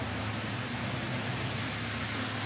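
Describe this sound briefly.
HO scale model trains running on a layout, making a steady whirring rumble of motors and wheels on the rails. Among them is a Rivarossi Super Hudson steam locomotive running too fast.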